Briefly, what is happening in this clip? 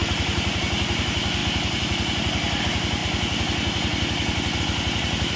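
Engine-driven portable sawmill running steadily with an even pulsing engine beat as a log is fed through the saw.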